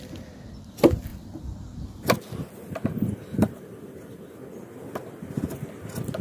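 A wood chisel struck into timber: four sharp strikes about a second apart, the second the loudest, then lighter taps and scraping as the chisel cuts.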